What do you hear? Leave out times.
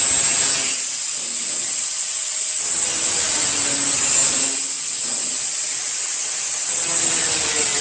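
Angle grinder with a cut-off disc cutting thin sheet steel: a few handling clicks.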